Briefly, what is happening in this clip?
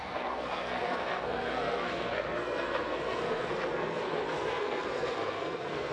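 Sikorsky CH-53G heavy transport helicopter making a close fly-by, its twin turboshaft engines and rotors loud and steady.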